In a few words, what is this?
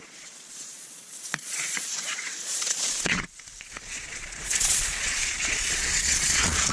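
reeds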